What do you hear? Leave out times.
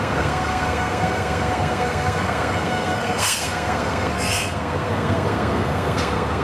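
Meitetsu 9500 series electric train pulling into a station: its motors whine.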